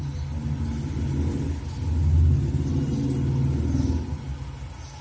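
Washing machine starting its wash cycle: a low, pulsing rumble from the motor and drum, loudest about halfway through and fading near the end.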